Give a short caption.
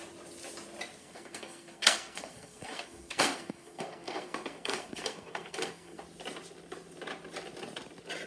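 Plastic toy trucks and a toy hauler's trailer being handled on a tile floor.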